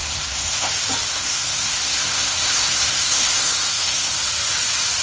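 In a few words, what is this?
frying food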